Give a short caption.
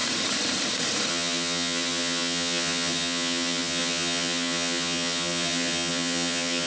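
Handheld stick fountain firework with titanium spark rain, burning with a steady, loud spraying hiss.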